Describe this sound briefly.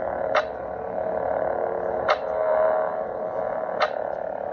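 Lightsaber sound board playing its idle hum through the hilt speaker, a steady pulsing hum.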